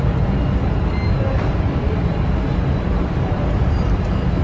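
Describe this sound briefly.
Steady low background rumble with no voices, of the kind road traffic makes.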